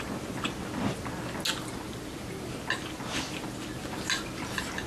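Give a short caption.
A metal fork clinking and scraping on a plate as it cuts into soft enchiladas, about five sharp clinks spread out, with quiet chewing in between.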